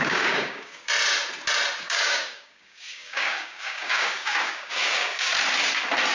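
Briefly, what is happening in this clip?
Plastic bag rustling and crinkling as it is stretched over the rim of a Separett composting toilet's solids bucket and the bucket is set down inside the toilet, with a few knocks of plastic on plastic.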